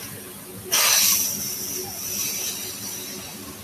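A person's sharp exhale, a sudden puff of breath into the microphone about a second in that trails off over the next two seconds.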